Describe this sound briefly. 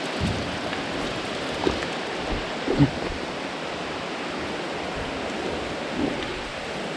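Water falling from the cave ceiling onto wet rocks, a steady rain-like rush.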